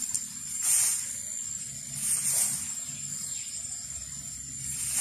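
Insects, crickets by the sound of it, trilling steadily in a thin, high tone, with three brief hissy swells about a second in, midway and near the end.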